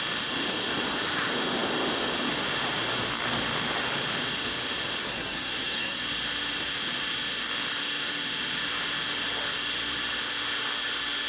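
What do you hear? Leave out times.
Radio-controlled helicopter's motor and rotors running, heard from a camera mounted on the helicopter itself: a constant whine of several steady tones.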